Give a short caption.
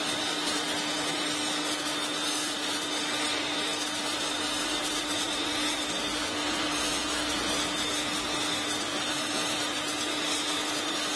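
ABW VGS 70 high-pressure washer running, its water jet hissing steadily onto pebble paving.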